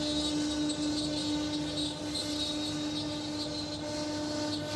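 Double-head CNC wood router's spindles running steadily as the cutters carve a pattern into a wooden door panel: a steady whine with a rough cutting noise over it.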